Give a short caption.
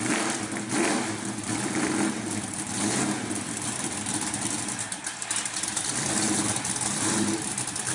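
1970 Chevrolet Chevelle SS V8 catching on a cold start.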